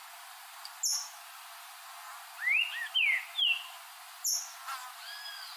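Green-winged saltator (trinca-ferro) singing: a phrase of three slurred whistled notes, the first rising and the next falling, in the middle, with fainter whistles near the end. Two very short, very high sharp notes stand out about a second in and again about four and a half seconds in.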